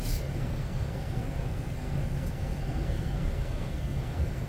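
Steady low rumble of engine and tyre noise inside a moving truck's cabin on a wet road, with a brief hiss about a third of a second in.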